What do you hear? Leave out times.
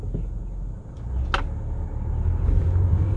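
Low, steady rumble of a car driving, heard from inside the moving car.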